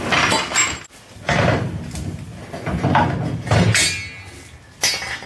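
Several heavy metal clanks and knocks in irregular succession as the front coil spring of a Wolseley 24/80 is let down on a trolley jack and pulled free; one clang about three and a half seconds in rings on.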